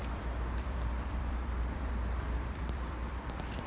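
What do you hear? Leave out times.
Town-centre street ambience: a steady low rumble and a haze of road traffic noise, with a few faint clicks.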